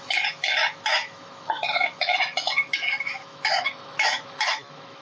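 A spoon stirring and scraping a pan of vegetables and cream sauce, in quick, uneven strokes. A faint steady hum runs underneath.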